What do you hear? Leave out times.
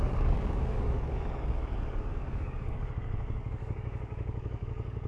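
KTM 1290 Super Duke GT's V-twin engine running under way with wind rush, its note rising and falling.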